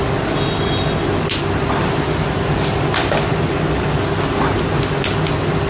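Sharp little clicks of USB connectors being plugged in by hand: a USB-A-to-USB-C adapter pushed into a smartphone's port, and near the end the headset's USB plug seated in the adapter. A steady low hum lies underneath.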